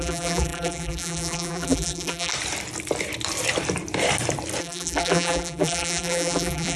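Hands kneading and rubbing raw skin-on chicken thighs coated in olive oil and seasoning: soft, wet squishing and small slaps of meat, one louder about five seconds in.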